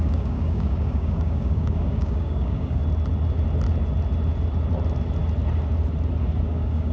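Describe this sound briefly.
Shinkansen high-speed train running at speed, heard inside the passenger cabin: a steady, low rumble and rush of running noise.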